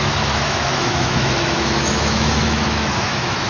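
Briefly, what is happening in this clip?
Steady highway traffic passing under and beside an overpass.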